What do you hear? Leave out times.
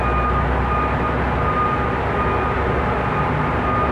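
Vehicle reversing alarm beeping steadily in evenly spaced repeated beeps, over a steady background hiss.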